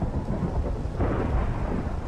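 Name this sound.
thunderstorm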